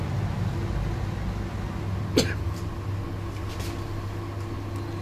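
A single sharp neck crack about two seconds in, from the head being twisted to the side, followed by a couple of fainter clicks, over a steady low room hum.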